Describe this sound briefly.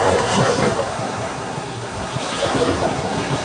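Small waves breaking and washing up onto a sandy beach, swelling and easing as each wave comes in.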